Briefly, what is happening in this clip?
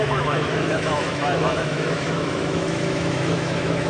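Farmall M tractor's four-cylinder engine running steadily under load as it pulls the weight sled.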